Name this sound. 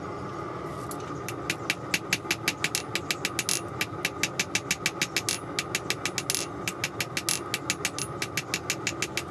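hammer on anvil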